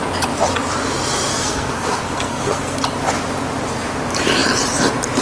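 Close-up eating sounds of a man chewing and slurping a forkful of army stew with noodles. Small clicks are scattered through it, over a low steady hum.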